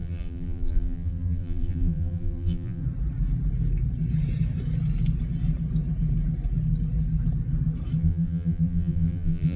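Steady low rumble of an idling car engine heard inside the cabin, with faint scattered clicks and smacks of chewing.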